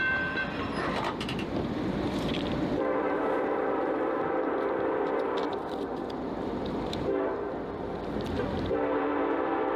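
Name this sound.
train horn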